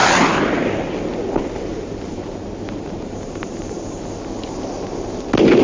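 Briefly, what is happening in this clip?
Fireworks salute.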